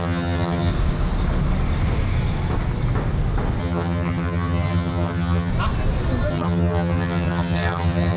Zhongping Rd., Taiping Dist., Taichung City - Walking through the traditional market
Walking through the traditional market, Binaural recordings, Sony PCM D100+ Soundman OKM II